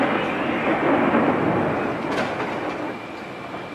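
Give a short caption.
Rolling rumble of a howitzer blast reverberating through the mountains, slowly fading away.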